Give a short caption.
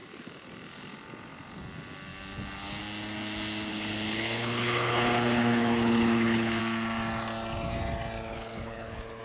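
Giant-scale radio-controlled P-51 Mustang's 35 cc Moki M210 engine and propeller opening up for the take-off.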